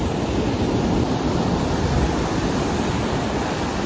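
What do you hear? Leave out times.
Ocean surf breaking and washing up a sand beach, a steady rush with wind noise on the microphone.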